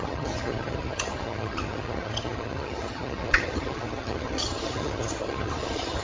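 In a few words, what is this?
chewing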